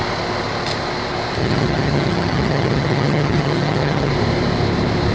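Air-conditioning condenser fan running steadily, a constant rush of air through the top grille.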